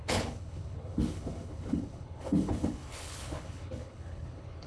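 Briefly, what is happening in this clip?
Plastic packaging and a cardboard box rustling and crinkling in handling as a bagged quilt is lifted out, with a few short scrapes and knocks.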